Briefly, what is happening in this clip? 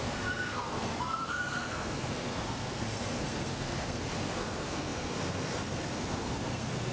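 Dense artificial rain from the Rain Room installation pouring onto a grated floor: a steady, heavy hiss of falling water.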